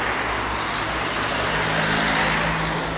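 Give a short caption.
Diesel engine of an ALn 772 railcar running as the railcar rolls slowly past close by, with a steady low engine drone.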